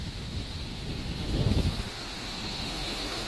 Sound effects > Vehicles
tampere bus3
vehicle, transportation, bus